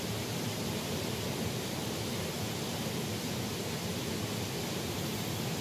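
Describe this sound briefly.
Steady, even rush of water from a small stream flowing over its shallow bed.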